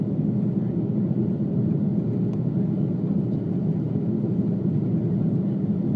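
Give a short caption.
Steady cabin noise of an Airbus A330-200 in flight: a constant low drone of the engines and airflow heard inside the passenger cabin, with no change in pitch or level.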